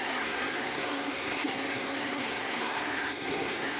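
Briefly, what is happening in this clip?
Bench grinder running while wooden knife-handle slabs are pressed against its wheel to square their edges, the grinding noise coming and going over the steady motor hum.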